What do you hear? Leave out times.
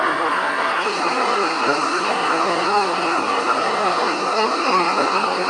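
Steady roar of jet airliner engines at the runway during landing.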